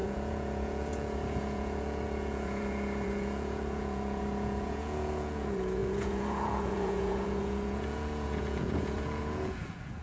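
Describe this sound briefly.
2010 Jeep Patriot's engine held at steady high revs as the Jeep tries to drive through hard-packed snow, with brief wobbles in pitch.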